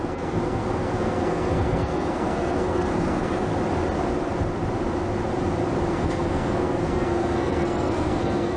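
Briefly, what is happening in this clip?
Wuppertal Schwebebahn suspension railway car running on its overhead rail: a steady rumble with a held hum.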